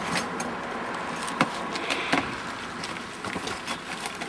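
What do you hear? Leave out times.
Rescue tools being handled on a tarp over gravel, with a few sharp clicks and knocks.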